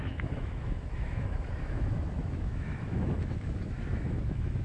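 Wind buffeting an action camera's microphone as a mountain bike rolls fast down a dirt trail, with the rumble of the tyres on packed dirt and gravel. A few faint ticks come through the steady noise.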